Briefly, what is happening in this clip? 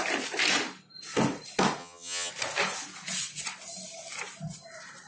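Paper rustling and being handled.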